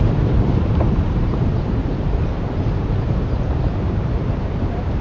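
SUV driving past on a gravel road, its engine and tyres fading slowly as it moves off, with wind on the microphone.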